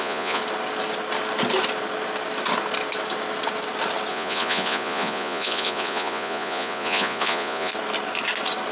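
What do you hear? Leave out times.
Fresh green pea pods being split open by hand and shelled into a stainless steel bowl: irregular small snaps and clicks as pods crack and peas and pods knock against each other and the bowl.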